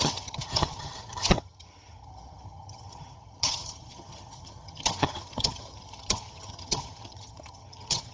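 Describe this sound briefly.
Twigs and small branches in a tree's crown snapping and cracking: a string of sharp cracks at uneven intervals.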